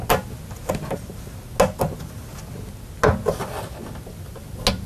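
Tri-ring retaining clip being pressed and snapped onto a dryer drum support roller axle: four sharp clicks about a second and a half apart, with fainter handling ticks between.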